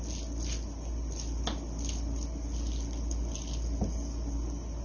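Wooden spoon mixing moist stir-fried potato strips on a ceramic plate: irregular soft, wet scraping and squishing strokes, a few a second, thinning out near the end, over a steady low hum.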